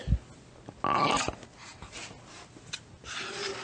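Metal forming die carrying an aluminium blank being slid by hand across the steel bolster of a rubber pad press: a low thud, then a rasping scrape about a second in, and a few light clicks.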